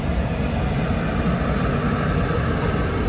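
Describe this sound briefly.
Train running on rails, a steady low rumble of wheels and carriages.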